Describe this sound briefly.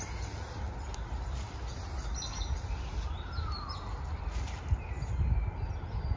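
Outdoor field ambience: small songbirds chirping, with a few runs of rapid trilling notes, over a steady low background rumble.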